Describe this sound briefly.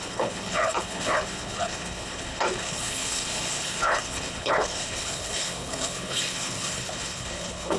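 Diced celery and onion frying in a stainless steel skillet, sizzling steadily as a wooden spatula stirs them. The spatula scrapes and knocks against the pan now and then.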